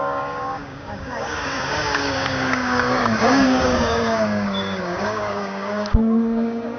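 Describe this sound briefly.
Hill-climb race car, a hatchback, driving past close by at speed.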